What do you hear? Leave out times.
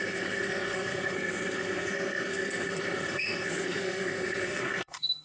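A vehicle engine idling steadily.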